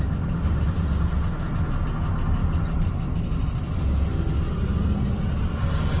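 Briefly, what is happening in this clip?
Truck engine running steadily, a continuous low hum with vehicle noise.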